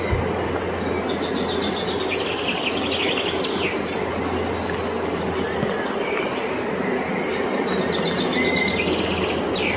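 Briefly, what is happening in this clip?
Countryside ambience: small birds chirping and calling over a steady background hiss.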